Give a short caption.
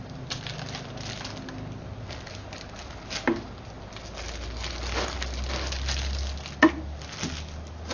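Plastic packaging bags crinkling and rustling as items are handled and lifted out of a cardboard box, with scattered light knocks and clicks.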